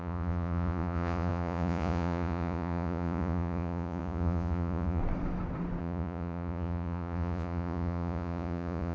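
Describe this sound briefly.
Inside the cab of a MAN TGS 33.480 heavy-haul prime mover on the move: its diesel engine drones steadily under road noise, with a few light clicks from the cab.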